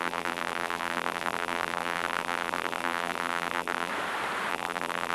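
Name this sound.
waterfall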